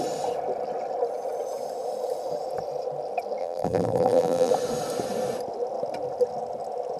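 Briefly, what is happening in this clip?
Scuba diver breathing through a regulator underwater.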